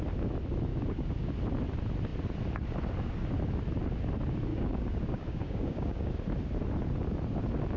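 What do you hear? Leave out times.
Wind buffeting the microphone of a camera on a 4x4 moving along a beach: a steady, loud low rumble, with surf breaking underneath.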